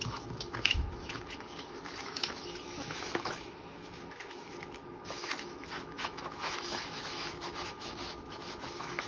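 Paper and card being handled and shuffled: soft rustling with scattered sharp taps and clicks, the loudest about half a second in.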